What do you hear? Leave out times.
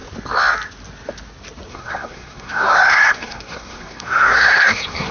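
A flock of house crows cawing: many short, harsh calls overlapping in bursts, with quieter lulls between.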